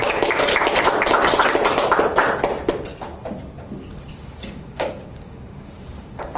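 A small audience applauding for about three seconds, then dying away, followed by a few scattered knocks.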